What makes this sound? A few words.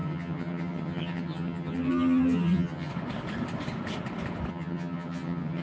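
human voice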